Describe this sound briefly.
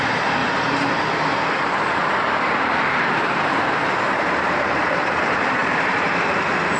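Steady road traffic noise, an even rush of passing vehicles with no single one standing out.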